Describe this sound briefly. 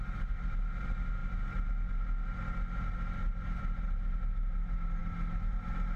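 Honda VFR800 V-TEC's V4 engine running at steady revs as the motorcycle cruises along, its even engine note mixed with a steady rush of wind and road noise, heard from a camera mounted on the bike.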